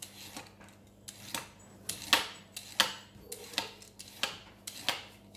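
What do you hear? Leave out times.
Vegetable peeler scraping down a carrot in quick strokes toward a plastic chopping board. About a dozen short, sharp scraping clicks come at an uneven pace.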